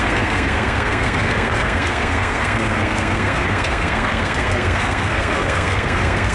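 Rain and water running over a flooded street, a steady hiss, with a constant low rumble underneath.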